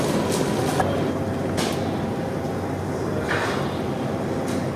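Wood fire burning under a large cooking pot: a steady dense rumble with a few sharp crackles.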